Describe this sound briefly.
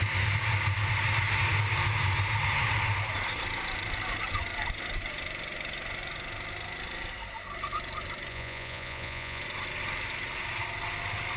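Go-kart engine heard from the kart's onboard camera, climbing in revs along the straights and dropping off into the corners, with wind rushing over the microphone.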